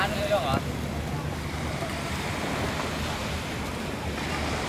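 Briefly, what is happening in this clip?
Beach ambience: wind on the microphone over gentle surf, a steady rumbling hiss.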